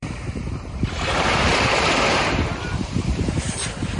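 Surf washing up onto a sandy beach, a wave swelling about a second in and then drawing back. Wind rumble on the microphone.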